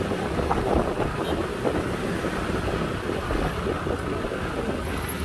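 Motor scooter riding along, its engine running under wind noise on the microphone.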